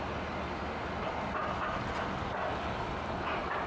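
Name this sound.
cargo loader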